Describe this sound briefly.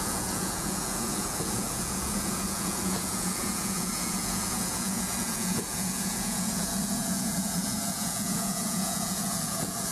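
GWR Modified Hall 4-6-0 steam locomotive 6990 running slowly into a station with its train.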